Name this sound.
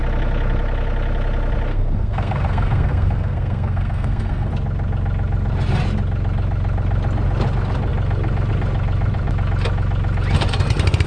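engine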